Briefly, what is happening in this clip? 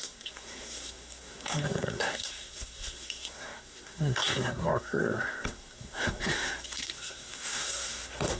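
Irregular light clicks, taps and clatters of small hard parts and tools being handled and set down on a worktable while a wooden model kit is assembled, with a man muttering briefly several times between them.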